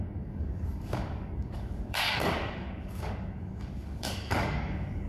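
Taekwondo uniform snapping sharply with the strikes and kicks of a form, together with bare feet thudding on the foam mat. The cracks come in two close pairs, a couple of seconds apart, with softer taps between.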